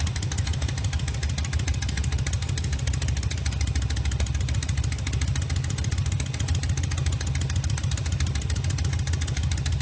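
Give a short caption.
Yamaha Warrior XV1700's air-cooled V-twin started through a custom open-ended stainless two-into-two exhaust.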